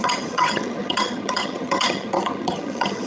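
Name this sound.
spoon on bowl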